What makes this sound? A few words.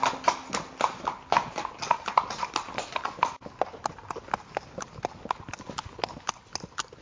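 horse hooves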